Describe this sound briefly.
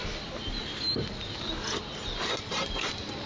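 A large knife blade cutting stingray pieces: a series of short scraping strokes, irregularly spaced, as it goes through the tough skin and cartilage.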